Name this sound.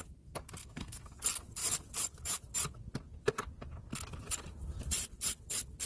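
ratchet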